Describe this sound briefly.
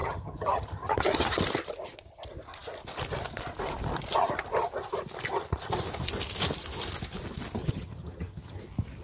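Presa Canario dogs running and playing.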